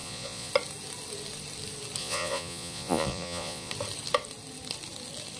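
Butter sizzling as it melts into masala in a hot steel pan, stirred with a flat metal spatula that scrapes and clinks against the pan bottom now and then.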